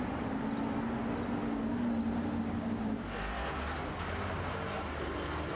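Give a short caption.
City avenue traffic: a steady background of vehicle noise, with one engine humming steadily.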